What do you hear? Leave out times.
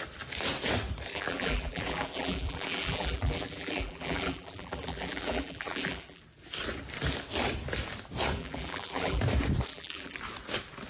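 Hands stretching, pulling and squeezing a large mass of glossy slime mixed with clay: dense sticky crackling and popping as the slime stretches and folds, broken by a few short pauses.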